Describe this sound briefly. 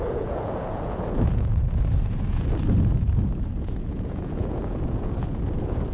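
Wind buffeting a head-mounted camera's microphone during a parachute canopy flight, a loud low rumble that swells and eases in gusts.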